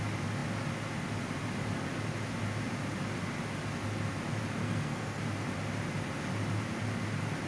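High-frequency vacuum wood dryer running steadily: an even hiss over a low hum, with a faint high whine.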